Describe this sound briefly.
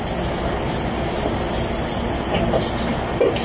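Fingers picking food off a stainless steel tray: scattered sharp taps and clinks against the metal, a few ringing briefly.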